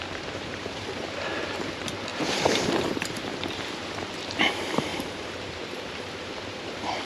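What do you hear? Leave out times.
Steady wash of water noise, the rush of river or rain.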